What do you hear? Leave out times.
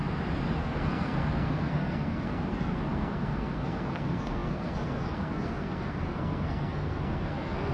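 Steady city street ambience: a constant low hum of traffic.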